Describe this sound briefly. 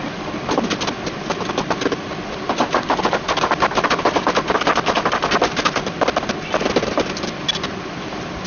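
Kitchen knife chopping green onion on a plastic cutting board: scattered knocks.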